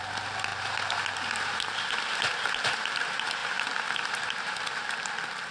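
Audience applauding, with a few loud single claps close to the microphone standing out about three times a second, before the applause dies away near the end.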